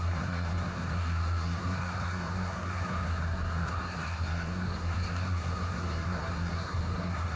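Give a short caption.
Large Sullair diesel portable air compressors running: a steady, unbroken low engine drone.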